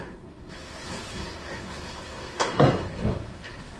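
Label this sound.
door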